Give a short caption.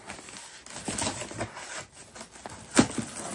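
Cardboard shipping box being opened by hand: uneven rustling, scraping and tearing of the box and its packing.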